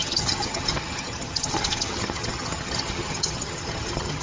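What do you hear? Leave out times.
Water running from a tap and splashing as a cat's oily fur is washed.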